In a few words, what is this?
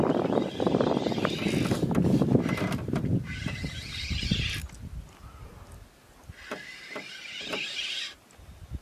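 fishing reel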